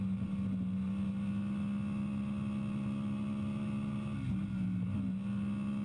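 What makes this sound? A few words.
race car engine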